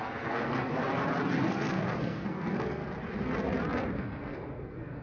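Eurofighter Typhoon fighter jet flying its display in afterburner (reheat): loud, continuous jet noise from its twin engines, easing slightly near the end.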